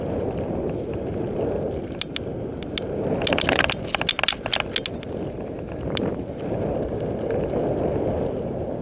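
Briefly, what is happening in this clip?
Mountain bike rolling down a dirt singletrack: a steady tyre rush on the dirt, broken by clusters of sharp rattles and clicks as the bike jolts over bumps.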